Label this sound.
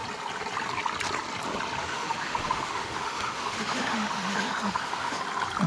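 stream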